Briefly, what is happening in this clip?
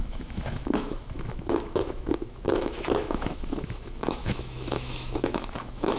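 Chewing a mouthful of hard, dry starch chunks, with irregular sharp crunches as they break between the teeth.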